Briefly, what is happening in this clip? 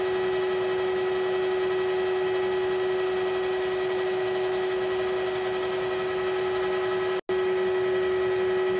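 Metal lathe running steadily with a strong constant hum as it spins an aluminium bar.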